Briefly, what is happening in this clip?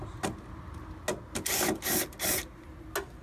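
Cordless driver run in short trigger pulses, backing out the screws of a condenser fan motor mount.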